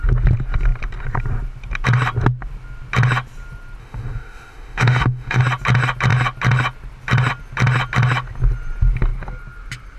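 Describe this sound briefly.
Fire engine backing up.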